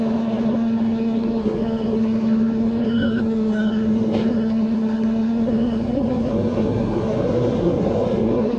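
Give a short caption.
Diesel engine of a Tigercat knuckleboom log loader running steadily at high revs as the boom works.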